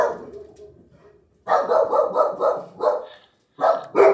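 Dog barking: a sharp bark at the start, a quick run of barks about two seconds in, and a few more near the end.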